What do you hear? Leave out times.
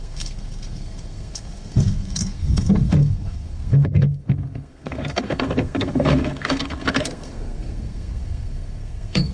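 Knocks, clicks and rattles of fishing gear being handled aboard a fishing kayak, rod and reel knocking against the hull and fittings, over a steady low rumble.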